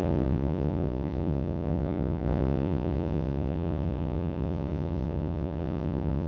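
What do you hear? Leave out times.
Steady low rumble and hum of city traffic.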